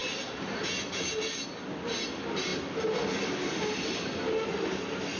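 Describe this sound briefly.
Loaded coal hopper cars of a freight train rolling past close by: a steady rumble of steel wheels on the rails, with a high squeal from the wheels.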